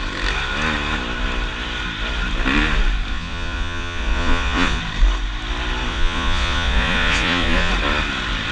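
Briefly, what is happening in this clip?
Enduro dirt bike's engine revving up and down as it is ridden hard along a bumpy trail, heard from the bike's onboard camera.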